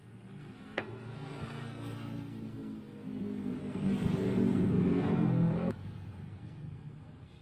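A motor vehicle engine nearby, growing louder and rising slightly in pitch as it revs, then dropping off abruptly about five and a half seconds in, leaving a lower engine hum. A single sharp click sounds about half a second in.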